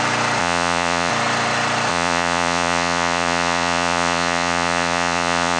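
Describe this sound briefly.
Coleman Powermate 1500 portable generator's engine running steadily at an even, constant speed.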